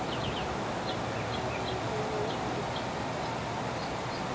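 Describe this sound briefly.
Small birds chirping in short, scattered high notes over a steady background rush.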